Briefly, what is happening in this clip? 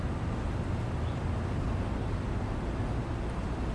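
City alley ambience: a steady low rumble of the city with no single event standing out.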